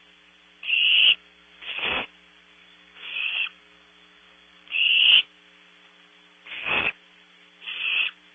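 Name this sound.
barn owl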